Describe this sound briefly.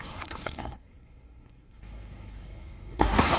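Car tyre rolling over plastic cups of expired layered jelly.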